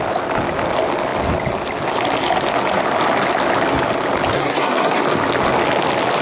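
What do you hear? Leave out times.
Water poured from a bucket onto a gelcoated fibreglass boat roof, running across it and down a round roof drain.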